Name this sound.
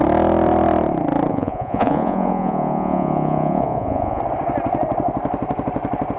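motorcycle engine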